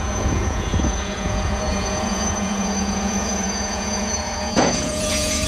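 Diesel freight train running past, engines droning under a steady high wheel squeal. A sudden burst of hiss comes about four and a half seconds in and is the loudest moment.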